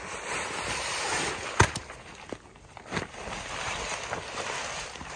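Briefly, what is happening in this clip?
Rustling of a rain poncho and a backpack being handled, with a few short sharp clicks or knocks.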